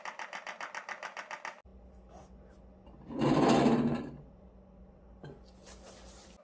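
Stick blender running in raw soap batter with an even, fast pulsing, bringing the batter to medium trace; it cuts off about two seconds in. About a second and a half later come a loud scraping rustle of about a second, as glass measuring cups are slid into place on a table, and a light click.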